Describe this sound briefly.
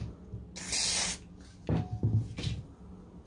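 Flexible-shaft rotary tool running with a small abrasive wheel, its motor whine dipping in pitch again and again as the wheel is pressed onto the brass plaque's raised letters to sand them back to bare metal.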